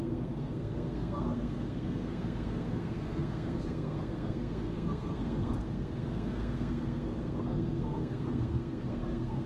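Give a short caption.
Steady drone of a car's engine and its tyres on a snow-covered road, heard from inside the cabin. Faint talk, apparently from the car radio, comes and goes under it.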